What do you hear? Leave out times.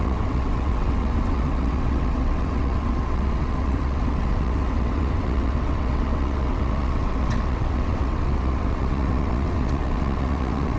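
A crawler-mounted drilling rig's engine running steadily with a deep, even drone, along with a few faint clicks.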